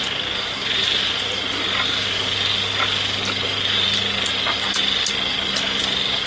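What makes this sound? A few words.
night chorus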